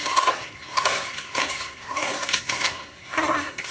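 A utensil stirring milk in a large metal cooking pot, scraping and knocking against the pot's sides and bottom in repeated strokes about twice a second, each stroke making the pot ring briefly.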